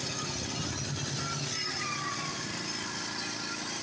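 Motorcycle engine idling, a steady low pulse that eases off a little after about a second and a half.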